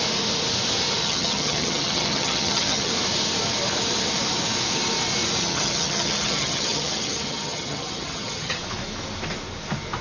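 Fukuoka City Subway train heard from inside the car: a steady, loud rushing noise that eases off about seven seconds in, with a few clicks near the end.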